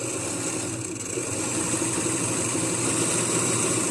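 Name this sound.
overlock machine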